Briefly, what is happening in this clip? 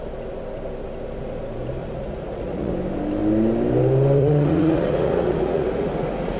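A car engine accelerating.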